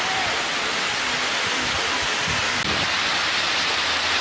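Waterfall pouring onto rock close by: a steady rush of falling and splashing water that grows louder and brighter about three seconds in.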